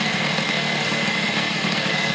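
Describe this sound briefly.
Honda Express moped's freshly rebuilt 49 cc two-stroke engine idling steadily, running after the rebuild.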